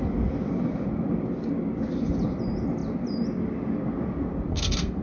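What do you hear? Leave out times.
Distant trains rumbling steadily across the valley.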